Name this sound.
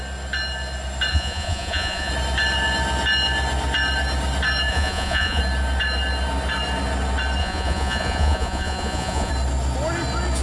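train horn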